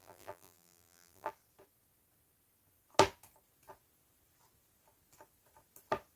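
Irregular light taps and knocks as a paint sponge is dabbed down onto a phone case lying on a table, about half a dozen, the loudest a little past two and a half seconds in and another strong one near the end.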